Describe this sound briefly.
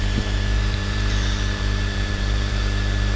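Steady low electrical hum and buzz.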